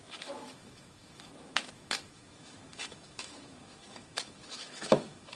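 A deck of playing cards shuffled by hand: a scatter of soft clicks and taps, a few at a time, as the cards are handled.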